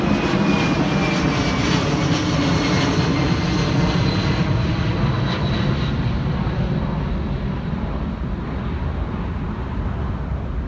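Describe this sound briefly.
Twin-engine jet airliner climbing out after takeoff and passing overhead.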